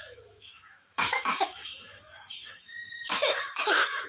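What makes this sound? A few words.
cough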